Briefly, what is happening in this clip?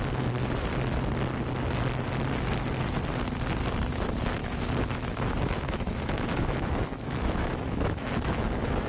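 Multirotor drone's motors and propellers running with a steady hum, picked up close by the drone's own onboard camera, with wind rushing over the microphone.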